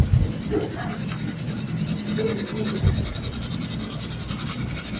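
Colored pencil shading on paper: rapid, even back-and-forth scratching strokes, faint, as the pencil fills in an area of colour. A couple of soft low thumps come near the start and again about two and a half seconds in.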